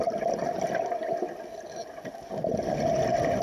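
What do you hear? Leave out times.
Scuba regulator breathing underwater.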